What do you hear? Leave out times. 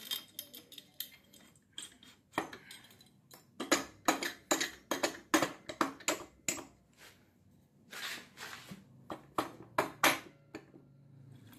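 Irregular metallic clinks and rattles as an aluminium 58.5 mm cylinder block is slid by hand down the studs onto a Yamaha Mio scooter crankcase, with the cam chain clinking as it is fed up through the block. The clicks come in clusters.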